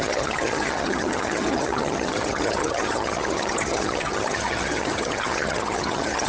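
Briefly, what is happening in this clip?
Steady flowing water, like a stream running and trickling, as a continuous nature sound bed.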